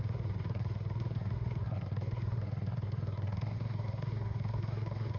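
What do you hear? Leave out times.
Motorized pesticide sprayer pump running steadily and loud, with a low hum, while its spray gun jets the mix back into the tank and churns it to stir it before spraying.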